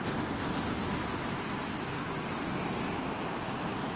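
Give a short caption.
Ocean surf breaking and washing up the beach.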